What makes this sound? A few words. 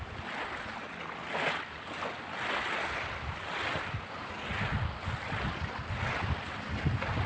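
waves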